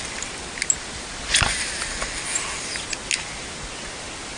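A handful of faint, sharp clicks from fishing tackle as a cast frog lure is worked back on the line, the loudest about one and a half seconds in.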